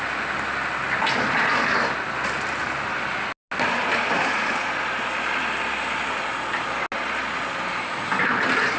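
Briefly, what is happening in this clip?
Hyundai excavator's diesel engine running steadily while its bucket breaks through brick and concrete walls, with several bursts of crunching and falling rubble.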